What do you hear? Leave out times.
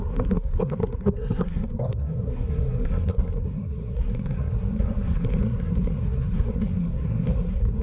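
Wind rumbling over the microphone together with the rolling noise of a cyclocross bike ridden off-road, a steady low rumble broken by a few sharp rattles.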